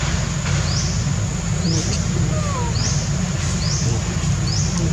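Outdoor ambience: a small high chirp that rises in pitch repeats about once a second over a steady low rumble, with a short falling whistle near the middle.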